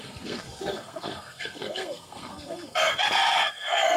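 A rooster crowing once, loudly, starting about two and a half seconds in, in two parts with the last note falling away. Quieter short calls come before it.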